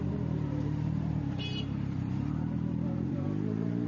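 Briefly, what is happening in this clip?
Kawasaki Ninja 1000's inline-four engine running through a freshly fitted SC Project slip-on exhaust on a bend pipe, ticking over steadily.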